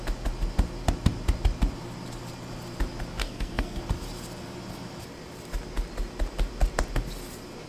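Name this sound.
thumps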